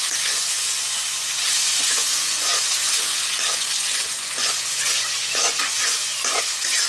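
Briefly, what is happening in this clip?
Taki fish vaja frying in oil with a steady sizzle in a black iron karahi, stirred and scraped with a metal spatula.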